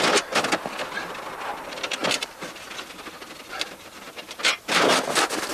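Clicks, knocks and rattles of the corrugated sheet-metal rear access panel of an outdoor wood furnace being opened and moved aside, with a quick run of louder knocks about five seconds in.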